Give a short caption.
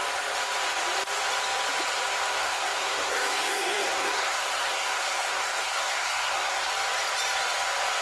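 Steady city street background noise: an even, constant hiss with a faint hum and no distinct events.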